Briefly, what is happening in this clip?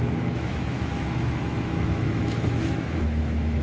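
City bus running, heard from inside the cabin.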